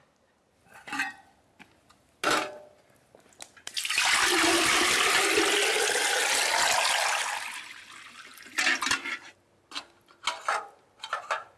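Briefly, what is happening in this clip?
Water poured from a metal jug into a samovar's water chamber.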